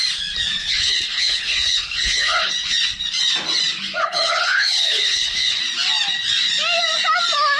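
Many caged parrots squawking and chattering without pause, their short, sharp calls overlapping.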